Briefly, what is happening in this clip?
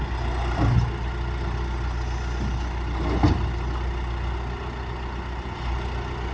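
John Deere 310C backhoe with its diesel engine idling steadily.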